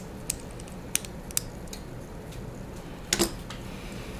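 Sparse light clicks and taps of small tools and parts being handled: a screwdriver and its bits set down and a DYS Samguk Wei 2207 brushless drone motor picked up and worked on by hand. The loudest click comes a little over three seconds in.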